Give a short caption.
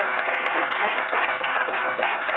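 Audience applauding steadily.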